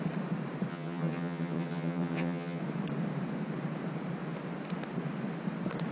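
Wood campfire crackling over a steady low hiss, with irregular sharp snaps and a quick cluster of pops near the end.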